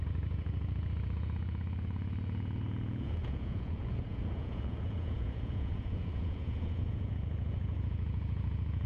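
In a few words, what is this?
motorcycle engine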